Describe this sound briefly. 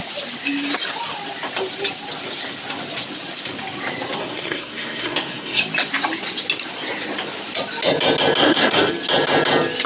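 Light clicks and taps of metal parts and tools being handled around a differential crown gear and its roller bearing.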